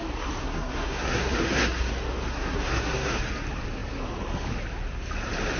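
Small Baltic Sea waves washing onto a sandy shore, swelling briefly at the start and again about one and a half seconds in, with wind rumbling on the microphone.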